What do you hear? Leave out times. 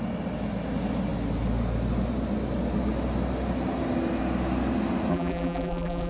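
JCB backhoe loader's diesel engine running under load as the machine digs and shifts soil with its front bucket, its pitch rising and falling several times as it revs.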